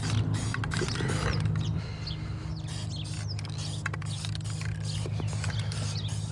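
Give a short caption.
Aerosol spray-paint can being shaken, its mixing ball rattling in quick irregular clicks over a steady low hum.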